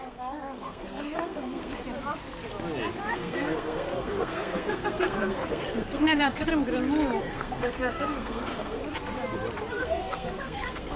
Rīga, Latvia, walk in zoo
walk in zoo. sennheiser ambeo smart headset recording
Vidzeme, Latvija, 13 August 2022, ~15:00